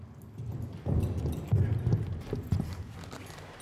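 Work boots stepping on a concrete floor close to a microphone at floor level: a few heavy footfalls, the loudest about one and a half seconds in.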